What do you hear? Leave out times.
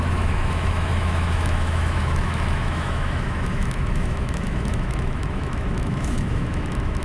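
Steady motor-vehicle noise: a constant low rumble with road noise over it.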